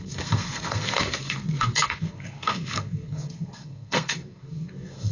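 Plastic packaging of a pair of toy little hands being opened and handled: rustling at first, then a series of sharp clicks and taps, with two close together about four seconds in.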